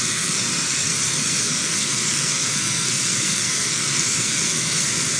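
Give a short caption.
Steady rushing of a fast-flowing river over rapids, an even hiss that holds at one level throughout.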